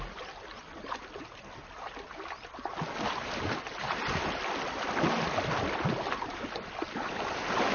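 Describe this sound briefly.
Water sloshing and splashing as a tiger wades and swims through a pond.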